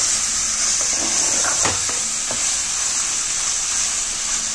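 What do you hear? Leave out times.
Marinated chicken sizzling as it fries in hot oil in a metal pressure-cooker pot, a steady hiss. A few sharp knocks of a wooden spatula against the pot break in while it is stirred.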